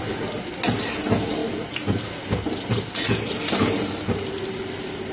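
A metal spatula stirring and turning meat pieces in thick curry in a steel pan, with a few light clicks and knocks of the spatula against the pan.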